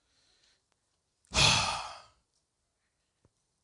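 A man's long sigh, breathed close into a handheld microphone, about one and a half seconds in and fading out within a second.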